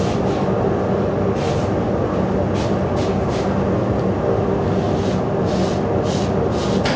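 Steady mechanical hum of kitchen machinery. Over it come short, soft hissy rubbing sounds from a cloth wiping the cardboard cake board.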